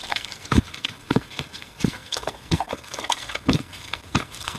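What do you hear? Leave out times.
Stable fork knocking and scraping while bedding is sifted during mucking out.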